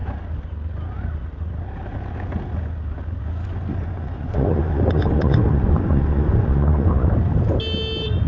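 Motor scooter running while being ridden, with wind and road noise that grows louder about halfway through. A vehicle horn honks twice near the end, each honk about half a second long.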